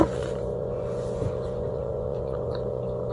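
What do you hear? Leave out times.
Steady electrical hum under a few short clicks of a metal fork while eating.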